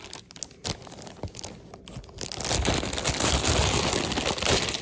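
Clear plastic poly bag crinkling and rustling as it is opened and pulled off a plush toy: scattered light crackles at first, turning to dense, louder crinkling about halfway through, with one sharp crackle near the end.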